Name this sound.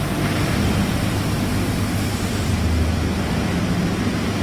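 industrial machine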